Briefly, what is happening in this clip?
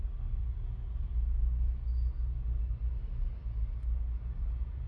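Steady low rumble throughout.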